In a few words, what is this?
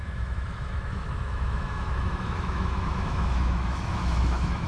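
passenger train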